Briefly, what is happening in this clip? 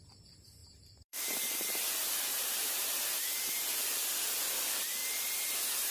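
Angle grinder cutting into the metal casing of a chainsaw engine.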